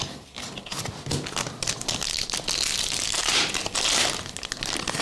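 Foil wrapper of a 2024 Elite football trading card pack being torn open and crinkled by hand: irregular crackling and tearing, louder from about two seconds in.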